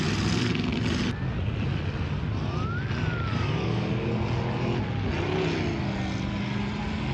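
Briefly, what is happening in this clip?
Several enduro race cars' engines running hard around a dirt oval. Their pitch rises and falls again and again as the cars accelerate, lift and pass.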